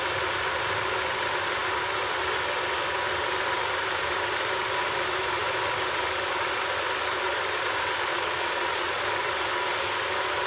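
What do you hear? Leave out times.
Bolex S221 film projector running steadily on its first run after repair, its motor and film transport making a continuous whir with a steady high whine.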